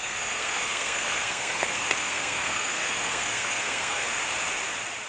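Steady rushing hiss of water spraying from a fire hose nozzle, with a faint click about two seconds in; it fades out at the very end.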